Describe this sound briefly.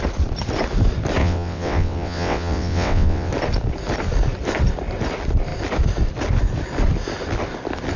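Hoofbeats of a horse loping on a soft dirt arena, an even run of muffled thuds.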